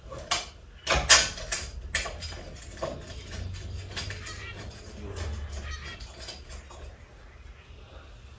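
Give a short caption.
Irregular clinks, clicks and knocks of metal hand tools, a socket wrench among them, being worked on an engine.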